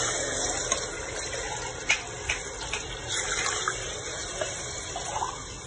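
Water poured from a tumbler into a pot of simmering chicken, splashing into the broth as glassful after glassful goes in, with a few light knocks of the tumbler against the metal skimmer and pot.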